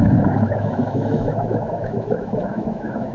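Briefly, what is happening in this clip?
Scuba diver breathing through a regulator underwater, heard through the camera housing.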